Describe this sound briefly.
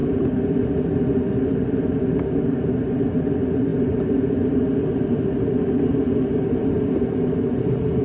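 ATR 42-600's Pratt & Whitney PW127 turboprop engines running steadily with the aircraft stationary, a loud humming drone heard inside the cabin.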